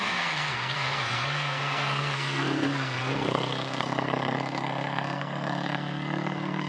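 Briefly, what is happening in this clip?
Small hatchback rally car at full throttle on a flooded gravel lane.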